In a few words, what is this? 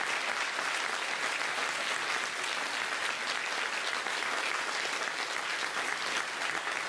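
applause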